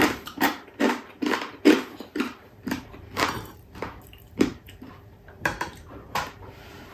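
A mouth chewing crispy boneless chicken-feet chicharon: a run of crunches coming irregularly, about two or three a second.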